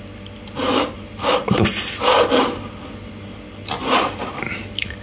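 A few short, soft rubbing and scraping sounds with a click or two, separated by quiet room tone.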